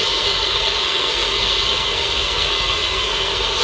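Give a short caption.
Storm wind rushing and roaring steadily, slowly building in strength, with a faint steady whine underneath.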